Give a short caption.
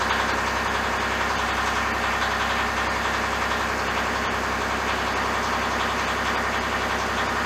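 Tractor engine running steadily under hydraulic load, powering a forklift-mast elevator platform as it rises.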